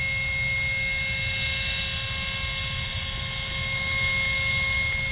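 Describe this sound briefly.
A 100 mm electric ducted-fan RC jet in flight, its fan giving a steady high whine: several even tones over a hiss.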